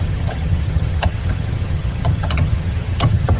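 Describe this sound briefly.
Socket ratchet clicking in short, irregular runs as bolts are worked on top of the engine, with a few sharper clicks.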